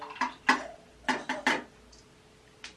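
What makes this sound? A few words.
tableware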